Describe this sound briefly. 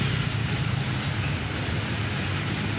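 Road traffic: vehicle engines running close by in a steady rumble.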